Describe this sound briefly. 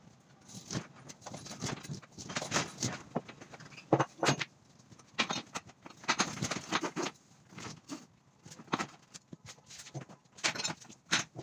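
Ratchet straps being handled and hung on a curtainsider trailer's side rails: metal hooks and ratchet buckles clinking and clattering in irregular bursts of knocks.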